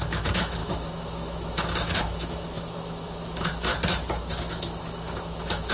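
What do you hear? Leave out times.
Kitchen knife cutting onion on a wooden cutting board: irregular knocks of the blade on the board, often in quick pairs, over a steady low hum.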